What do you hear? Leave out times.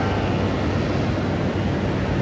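A powered paraglider's (paramotor's) engine and propeller droning overhead, growing fainter, over the steady hiss of breaking surf.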